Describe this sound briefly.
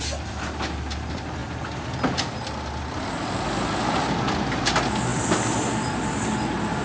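Natural-gas automated side-loader garbage truck running close by: it pulls up with hisses of its air brakes, and its hydraulic arm grabs, lifts and empties a wheeled trash cart. Sharp knocks and bangs from the cart and falling trash come several times over the engine.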